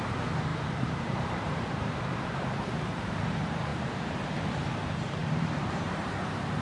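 Road traffic: cars, pickup trucks and a semi tractor-trailer passing, with steady tyre and engine noise.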